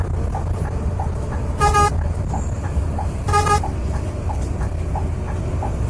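Steady engine and road drone inside the cabin of a Scania K410 coach, with two short blasts of the coach's horn about a second and a half apart as it closes on a pickup truck ahead. A faint tick repeats about twice a second.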